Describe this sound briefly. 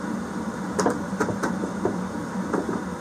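Scattered clicks and knocks of parts being handled and fitted during heater assembly, over a steady low hum.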